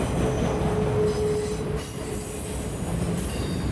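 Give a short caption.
Autorack freight cars rolling past with a steady rumble of wheels on rail. High-pitched wheel squeals come and go throughout.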